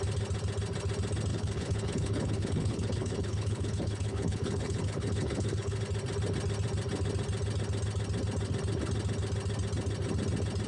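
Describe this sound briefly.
Outrigger boat (bangka) engine running steadily at a constant speed while the boat is under way, an even drone with no change in pitch.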